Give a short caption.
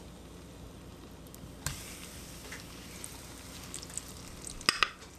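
Turmeric-and-flour-coated fish fillets sizzling in hot coconut oil in a frying pan: a steady hiss with a handful of sharp clicks as metal tongs lay the pieces in.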